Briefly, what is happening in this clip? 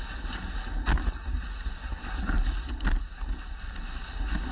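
Dog sled runners sliding over a packed snow trail: a continuous hiss with a heavy rumble, broken now and then by sharp knocks and clicks as the sled jolts along.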